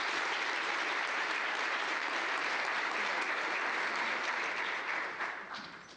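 Audience applauding steadily, then dying away about five and a half seconds in.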